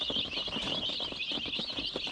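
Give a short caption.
A crowd of young chicks peeping continuously, a dense, steady chorus of high cheeps.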